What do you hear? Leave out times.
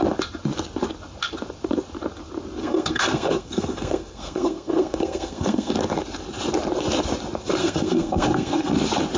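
Shoe being polished by hand: continuous irregular rubbing strokes on the leather, with scattered small clicks and crackles.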